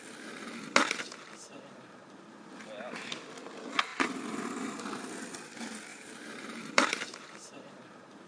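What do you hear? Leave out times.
Skateboard wheels rolling over rough tarmac with a steady grinding rumble.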